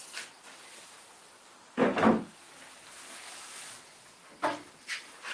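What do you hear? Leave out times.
Sheets of Baltic birch plywood being handled on a wooden lumber cart.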